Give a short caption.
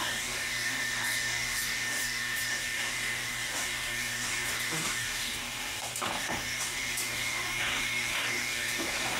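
Andis Master Black Label hair clipper, with its magnetic motor, running with a steady buzz as it cuts short hair close to the scalp.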